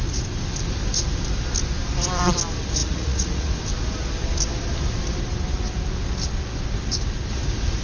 Le Bourget-du-Lac, France - insectes du talus
Route du relais télévision du Mont du Chat à 1500m d'altitude les stridulations des criquets sur le talus et les bruits lointains de la vallée en arrière plan.